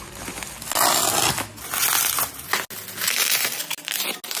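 Plastic bubble wrap crinkling and tearing in irregular bursts as it is slit with a utility knife and pulled apart, with one sharp click about halfway through.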